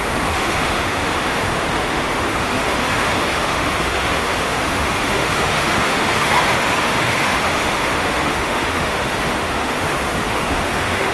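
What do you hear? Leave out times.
Hurricane wind and storm-surge water rushing: a loud, even noise with no letup.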